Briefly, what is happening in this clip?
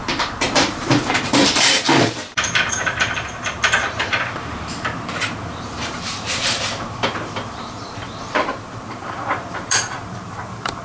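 Irregular knocks, clicks and clattering from air conditioner installation work: tools and parts being handled.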